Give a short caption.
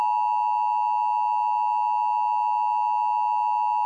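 Emergency Alert System attention signal.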